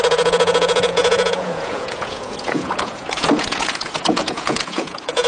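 Electric fishing shocker buzzing in a fast, even pulse while switched on, cutting off about one and a half seconds in. A scatter of sharp knocks and slaps follows from caught fish flapping in the boat, then the pulsed buzz starts again near the end.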